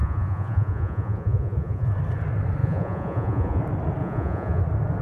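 Southwest Boeing 737 jet engines at takeoff power during the takeoff roll, heard across the water as a loud, steady low rumble.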